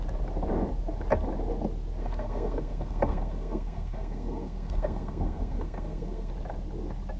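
Footsteps crunching on dry dirt and gravel, with rustling of a suit and a few sharp clicks, over a steady low hum.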